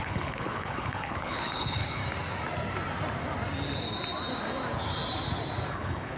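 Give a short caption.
Indoor volleyball rally on a sport court in a large hall: shoes squeaking in short chirps, a few sharp ball hits, and a steady background of players' and spectators' voices.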